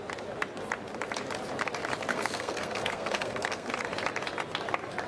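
Irish dance heavy shoes (hard shoes with fibreglass tips and hollow heels) clicking and knocking on a wooden stage as dancers walk into position: many irregular sharp taps.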